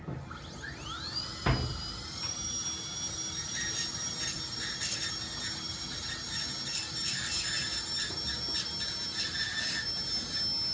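Dental handpiece spinning up with a rising whine, then running at a steady high whine with scratchy grinding on the teeth, typical of grinding leftover bracket adhesive off after braces are removed. A sharp knock sounds just under two seconds in, and the sound cuts off suddenly near the end.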